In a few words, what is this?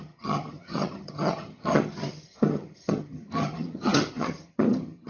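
scissors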